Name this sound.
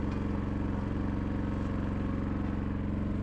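engine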